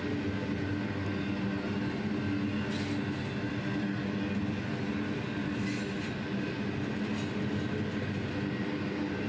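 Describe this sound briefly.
Double-stack intermodal well cars rolling past on the rail, a steady loud rumble of wheels on track.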